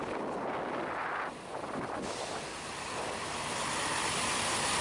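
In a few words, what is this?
semi truck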